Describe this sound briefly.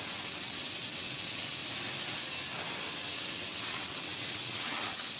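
Steady hiss of machinery running in a woodworking factory, with scattered light knocks of solid-wood strips being laid and tapped into place on the machine's feed table.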